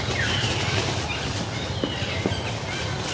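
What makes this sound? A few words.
forest ambience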